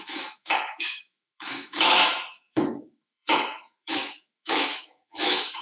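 Kitchen knife slicing a raw green cabbage into thin shreds on a wooden butcher-block board: a regular run of separate cutting strokes, about one and a half a second.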